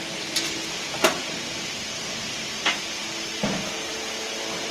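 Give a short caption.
Steady workshop background noise with about six sharp metal clanks and knocks at irregular intervals.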